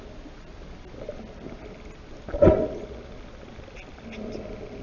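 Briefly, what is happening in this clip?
Dolphins whistling underwater: many short, high whistles that rise and fall, over a steady wash of water.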